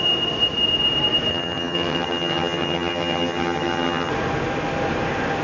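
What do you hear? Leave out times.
Link light rail train wheels squealing out of sight in the tunnel.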